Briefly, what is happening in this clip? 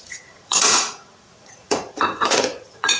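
Bottles clinking and knocking against each other and the tiled counter as oil bottles are set down and picked up. There is a scatter of short clinks.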